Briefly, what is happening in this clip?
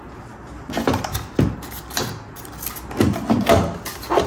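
Hands unpacking a plastic toy from its cardboard box: cardboard scraping and rustling, and plastic parts knocking and rubbing on a wooden tabletop, in irregular bursts with short pauses.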